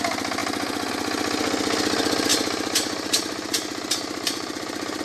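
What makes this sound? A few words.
stationary engine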